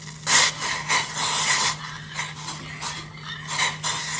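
Metal spoon stirring in a stainless steel saucepan of simmering water and spices, with a sharp clink about half a second in followed by irregular scrapes and taps against the pan's sides and bottom. A low steady hum runs underneath.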